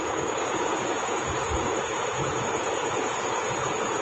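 Steady low background hiss with a constant thin, high-pitched whine running through it, with no distinct strokes or events.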